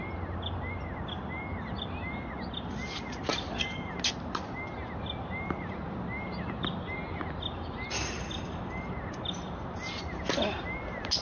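Tennis balls hit with rackets and bouncing on a hard court: one sharp crack about three and a half seconds in, lighter knocks after it, and two more hits near the end. Behind them a bird repeats a short chirp a few times a second.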